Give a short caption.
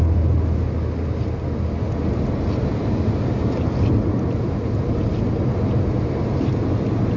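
Steady cabin noise of a car driving on a wet highway: a deep rumble of tyres and engine with the hiss of road spray.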